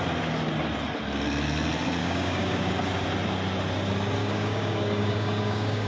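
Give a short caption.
Caterpillar D6R XL bulldozer's diesel engine working as the dozer pushes earth with its blade.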